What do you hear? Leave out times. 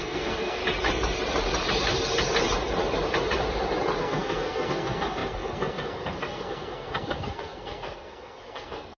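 Kintetsu electric trains passing at speed, wheels clacking over the rail joints.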